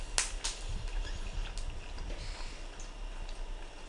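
A man chewing a mouthful of grilled beef close to the microphone, with two sharp clicks about half a second in, over a steady low hum.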